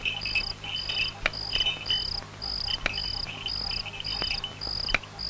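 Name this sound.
cricket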